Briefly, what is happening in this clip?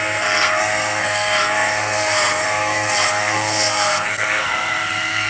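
Kenchii Flash cordless adjustable-blade dog clipper with a guard comb, running on speed 4 and cutting through a thick, dirty Goldendoodle coat.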